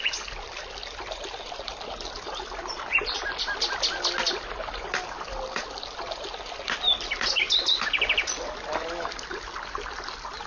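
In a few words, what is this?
birds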